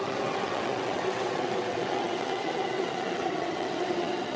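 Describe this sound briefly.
Electric train slowing down on the tracks.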